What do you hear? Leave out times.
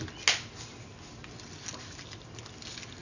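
Metal spoon scraping and prying at a charcoal-roasted onion and its charred, crackly skin on a plate, in small scattered clicks and scrapes.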